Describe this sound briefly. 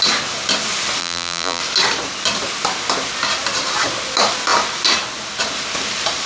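Metal spatula scraping and clinking irregularly against a wok as minced pork is stir-fried, over a steady frying sizzle.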